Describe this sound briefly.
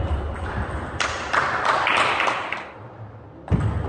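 Table tennis being played: the plastic ball clicks sharply off the rackets and the table in quick runs of hits.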